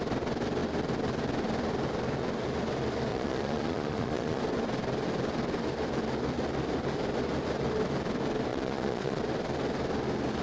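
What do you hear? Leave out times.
Heavy storm rain and wind on a wooden nest box, heard through its microphone as a loud, steady, unbroken rush.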